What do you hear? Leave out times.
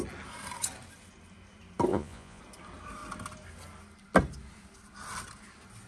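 Split firewood logs being knocked and set down on the floor of a brick wood-fired oven while being stacked for a fire.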